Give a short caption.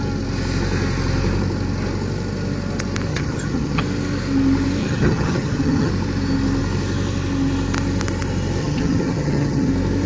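JCB 3DX backhoe loader's diesel engine running steadily under load as the backhoe digs.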